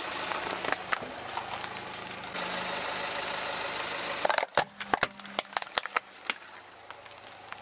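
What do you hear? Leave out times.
Car engine idling while its tyre rolls over plastic toys, with several bursts of sharp cracking and snapping as they are crushed.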